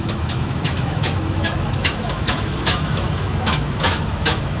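Quick sharp taps, about two or three a second, as rabdi is scooped by hand from a steel pan and dropped onto clay kulhads of lassi. A steady low engine hum runs underneath.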